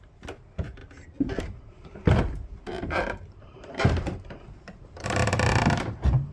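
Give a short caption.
Footsteps on old wooden floorboards and stairs, with irregular knocks and creaks from the boards.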